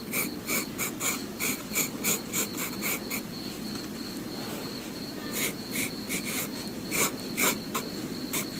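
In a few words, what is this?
drawing on paper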